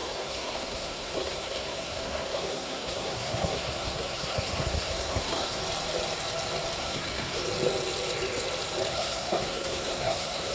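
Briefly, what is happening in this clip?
Bathroom sink tap running a thin, steady stream of water into the drain, with a few faint small knocks along the way.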